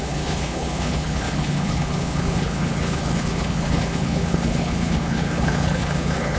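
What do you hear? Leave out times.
Ride-on twin-rotor power trowel running steadily as it finishes fresh concrete, its engine close by.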